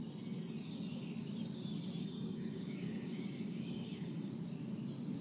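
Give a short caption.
Birds chirping, with short high chirps and a few falling whistles, over a steady low background rumble.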